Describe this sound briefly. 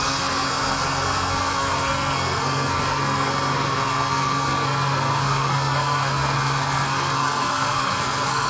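MX2 aerobatic plane's piston engine and propeller running steadily, heard from an onboard camera.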